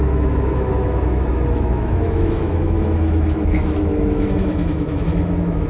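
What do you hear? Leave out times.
Cummins C-Gas Plus natural-gas engine and Allison B400R transmission of a New Flyer C40LFR transit bus running, heard inside the passenger cabin as a steady low rumble. A few light knocks or rattles come through.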